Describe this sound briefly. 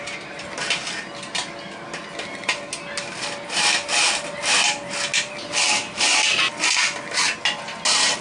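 Power drill running in many short bursts, drilling into and driving screws through thin stainless steel to fasten hinges and a latch onto a washing machine drum.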